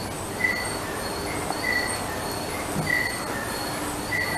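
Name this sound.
chirp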